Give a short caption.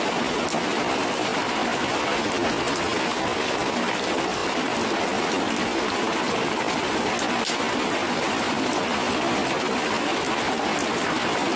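Heavy rain falling steadily on a clear plastic cover, with water streaming off it in sheets. Now and then a single sharper drop ticks above the steady patter.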